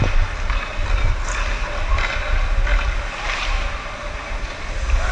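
Ice-rink sound of a youth hockey game: skate blades scraping and rushing over the ice, over a steady low rumble on the microphone. A few sharp knocks come just after the start.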